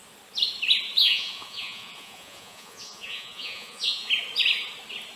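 Forest ambience: a series of short, high, descending chirps from a calling animal. They come in two bursts, the first about half a second in and the second about two and a half seconds in, over a faint steady high-pitched hum.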